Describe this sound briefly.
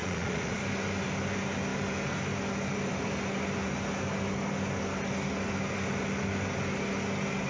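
Paint spray booth's ventilation fans running: a steady low hum under an even rush of air, unchanged throughout.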